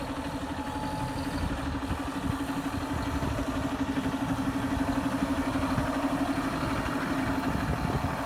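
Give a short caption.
JCB Fastrac 8310 tractor's 8.4-litre diesel engine idling steadily.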